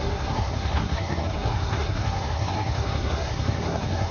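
Sawmill band saw running steadily while a large log is fed through the blade and sawn lengthwise, with a low, even machine rumble underneath.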